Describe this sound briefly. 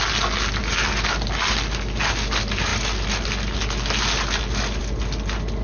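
Sheet of Reflectix foil-faced bubble insulation crinkling and crackling as it is handled, flexed and pressed into an RV window frame. It comes in bursts.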